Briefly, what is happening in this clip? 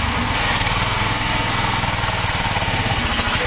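Briggs & Stratton 18.5 Intek engine running steadily on its newly installed vacuum fuel pump.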